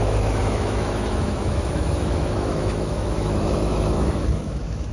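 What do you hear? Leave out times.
Allied commercial packaged air-conditioning unit running, its condenser fan turning.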